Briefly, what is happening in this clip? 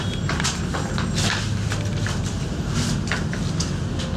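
Papers and a file folder being picked up and handled on a desk: irregular rustles and light clicks over a steady low background hum.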